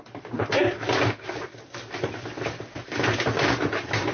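A brown paper grocery bag being handled and opened, its paper crinkling and rustling in irregular bursts, with a cluster about a second in and a busier run near the end.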